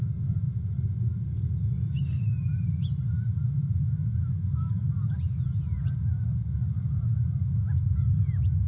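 Steady low rumble picked up by an outdoor nest-cam microphone, with faint wild-bird calls scattered over it: short rising and falling chirps and calls throughout.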